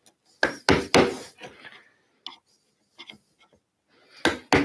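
Mallet striking a mortice chisel as it chops into wood: three or four sharp knocks in the first second or so, a quiet spell with a few faint ticks, then two more quick knocks near the end.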